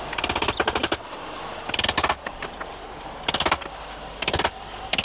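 A hammer tapping wooden pegs into holes in a log, in short, quick bursts of several sharp knocks with pauses between them.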